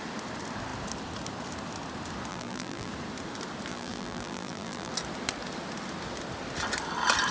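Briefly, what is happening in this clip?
Campfire of twigs and brush burning, a steady hiss of flames with scattered pops and crackles.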